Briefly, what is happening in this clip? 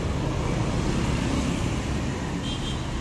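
Steady low rumble of road traffic at a roadside.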